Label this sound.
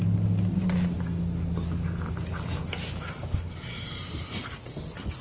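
dog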